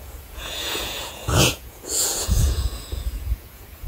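French bulldog breathing noisily in a few short breaths, the loudest about one and a half seconds in, the airy, congested breathing typical of a flat-faced breed.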